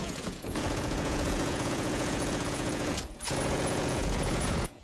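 Rapid automatic gunfire, like a machine gun, in two long stretches with a brief break about three seconds in. It cuts off abruptly near the end.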